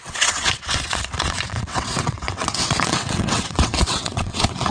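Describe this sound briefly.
A paper envelope being opened and its contents unwrapped by hand.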